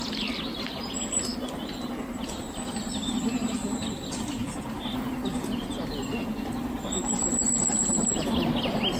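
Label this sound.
steam train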